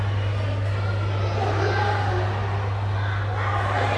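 Steady low hum with faint, indistinct voices of people in the background.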